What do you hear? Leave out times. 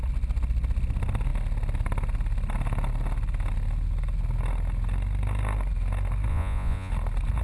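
ATV (quad bike) engine running close up, its revs rising and falling slightly as it crawls along, over frequent knocks and rattles from the machine bouncing over a rough trail.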